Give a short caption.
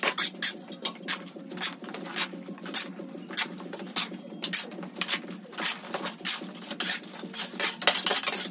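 Dirt and rubble being swept and scraped across a rough concrete floor with long-handled tools (a broom and a shovel), in quick, irregular, repeated scraping strokes.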